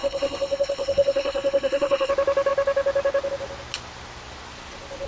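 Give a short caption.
Dynatel 573 cable locator receiver sounding its signal tone.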